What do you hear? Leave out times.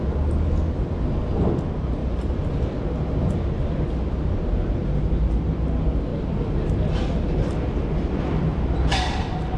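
Street traffic noise with a steady low rumble of wind on the microphone, as heard from a bicycle riding through city traffic.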